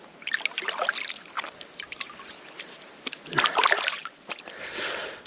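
River water splashing and sloshing in three short bursts, about half a second in, three and a half seconds in and near the end, as a just-landed white-spotted char is handled in the shallows.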